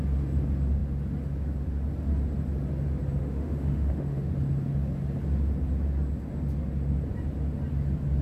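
Steady low mechanical drone of a passenger ferry's machinery while the boat is underway, heard from its top deck.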